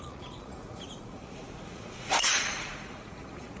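A driver teeing off: one sharp crack of the clubhead striking the golf ball about two and a half seconds in, ringing briefly after.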